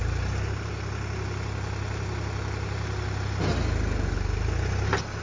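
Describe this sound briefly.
Swaraj tractor diesel engines running under load, surging and easing off in turns.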